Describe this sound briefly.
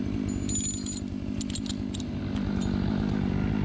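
Stihl MS 500i chainsaw running hard.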